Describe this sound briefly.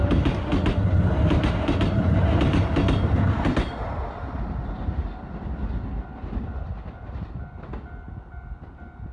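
Keikyu 1000-series electric train passing close by: wheels clattering over rail joints.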